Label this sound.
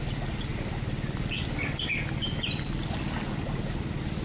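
ambience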